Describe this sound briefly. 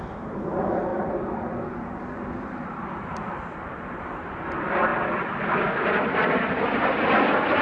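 Jet noise from a Yak-130 jet trainer's twin turbofan engines as it flies display manoeuvres overhead. The sound swells and fades as the aircraft moves.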